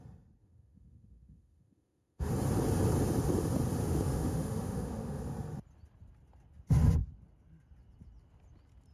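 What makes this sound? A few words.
balloon burner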